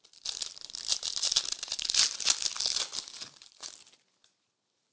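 Foil wrapper of a Prizm World Cup trading-card pack crinkling as it is torn open, from about half a second in to about three and a half seconds, followed by a few faint clicks as the cards come out.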